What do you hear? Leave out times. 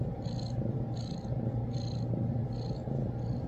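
Domestic cat purring steadily while being stroked, a low continuous rumble.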